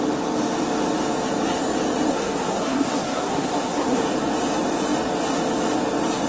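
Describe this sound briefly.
Airbrush spraying paint, a steady hiss of air, over the steady hum of a spray booth's fan.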